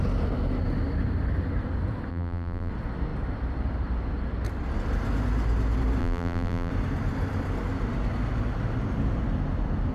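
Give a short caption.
A double-decker bus in city traffic.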